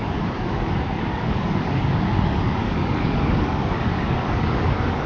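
Rapids and small waterfalls on a mountain river: a steady rush of white water over rocks, growing slightly louder.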